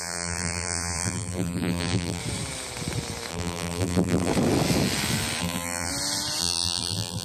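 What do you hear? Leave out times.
Kyosho RC buggy's small nitro engine running as the buggy drives about.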